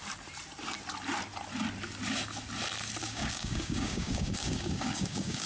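Horse grazing close up: sharp tearing of grass and crunching as it chews, getting louder and denser about three seconds in.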